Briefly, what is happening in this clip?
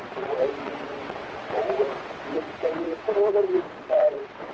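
Early phonograph cylinder recording playing back: a thin voice in short phrases under a steady hiss of surface noise.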